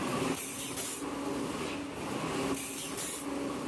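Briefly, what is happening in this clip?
Rotary log debarker running, a log turning against the knife as its bark and outer layer are peeled off as core veneer.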